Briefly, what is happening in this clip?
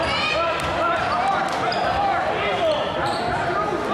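Basketball game in a gym: a crowd of voices talking and shouting, with a basketball bouncing on the hardwood court and a few brief high sneaker squeaks.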